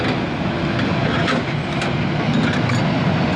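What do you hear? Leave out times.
Kobelco hydraulic excavators working at canal dredging: a steady diesel engine rumble.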